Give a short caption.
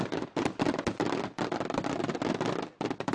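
Daytime aerial fireworks.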